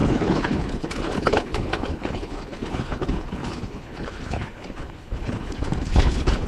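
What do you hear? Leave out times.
Mountain bike descending a steep rocky trail: tyres crunching over loose stones and gravel, with the bike rattling and clattering over rocks.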